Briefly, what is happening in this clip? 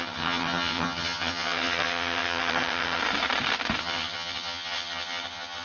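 Fireworks on a burning castillo, a pyrotechnic tower: a continuous dense crackling and hissing that swells and fades in waves.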